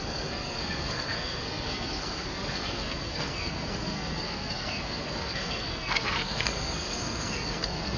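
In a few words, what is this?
bulbul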